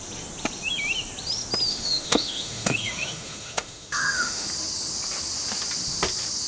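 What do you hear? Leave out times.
A steady cricket and insect chorus.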